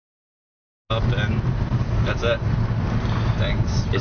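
Silence for about a second, then the steady low rumble of a car's interior noise cuts in suddenly and runs on.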